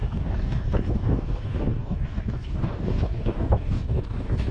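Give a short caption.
Heavy wind buffeting the microphone, with irregular splashes and sloshing of shallow water as a kayak is towed through it.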